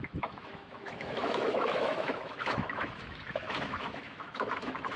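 Canoe being paddled: a paddle swishing through the water, with scattered small splashes and knocks.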